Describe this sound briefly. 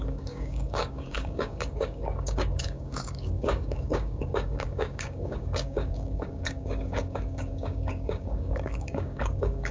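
Close-miked eating sounds: steady chewing with wet mouth clicks and smacks as a mouthful of rice and curry is eaten by hand.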